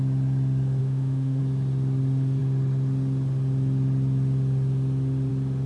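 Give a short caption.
Cabin drone of a Cessna 402C's twin turbocharged six-cylinder piston engines and propellers running steadily at power in the climb after takeoff. It is a loud, even hum with a slow throbbing beat between the two engines.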